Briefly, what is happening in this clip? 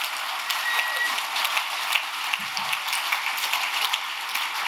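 Audience applauding steadily: a dense patter of many hands clapping.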